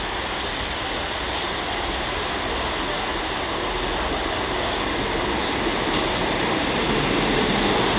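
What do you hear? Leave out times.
Two coupled Chiltern Railways Class 165 diesel multiple units arriving at a platform.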